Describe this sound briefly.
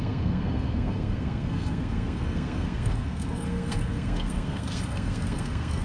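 Steady low rumble of a car driving, heard from inside the cabin: tyre and engine noise, with a few faint light ticks.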